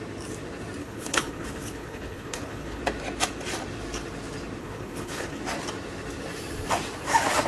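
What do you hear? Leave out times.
Hard plastic pi-top laptop case being handled.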